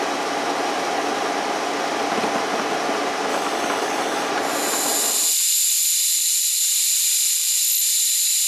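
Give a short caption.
Milling machine spindle running an indexable-insert cutter head as it mills a flute into a steel bearing roller being made into a ball-nose end mill.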